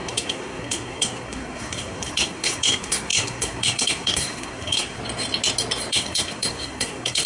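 A metal utensil clinking and scraping against the inside of a glass canning jar as home-canned sauerkraut is dug out, in many sharp, irregular clinks, several a second and some in quick clusters.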